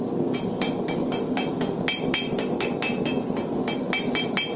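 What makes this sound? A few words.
hammer on anvil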